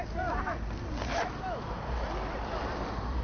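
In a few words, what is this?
skateboard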